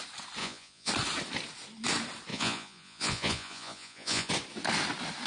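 Grass and brush being cut by hand with a blade: irregular swishing strokes through vegetation with rustling leaves, about one or two a second, the sharpest ones just after the middle.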